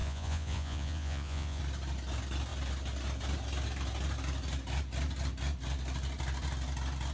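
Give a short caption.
1979 Camaro Z28's freshly rebuilt V8 engine running at a steady idle on its first startup after the rebuild.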